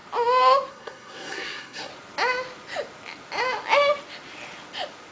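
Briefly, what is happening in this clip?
Young girl crying inconsolably: a string of short, high wailing cries that rise and fall in pitch, with brief whimpering gaps between them.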